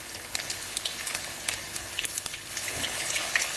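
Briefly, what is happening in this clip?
Zucchini and pasta fritters sizzling in hot vegetable oil in a frying pan, a steady sizzle full of small crackling pops.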